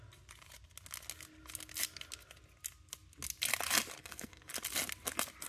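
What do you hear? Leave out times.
The foil wrapper of a Panini Select basketball card pack being peeled and torn open by hand.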